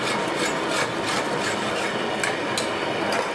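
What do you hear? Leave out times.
Metal ladle and tongs clinking and scraping irregularly against a steel wok as chicken pieces are stirred in bubbling masala gravy, over a loud steady noise of cooking and surroundings.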